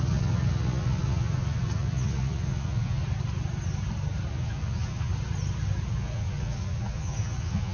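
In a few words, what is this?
vehicle engine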